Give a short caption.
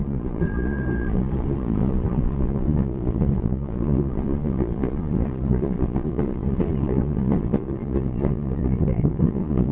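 Steam train running along the track: a loud, steady rumble with fine rattling from the wheels and cars, heard close beside the locomotive.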